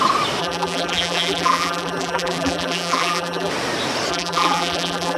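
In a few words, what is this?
bird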